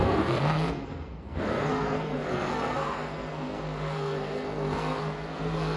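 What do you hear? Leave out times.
Monster truck's supercharged V8 engine revving.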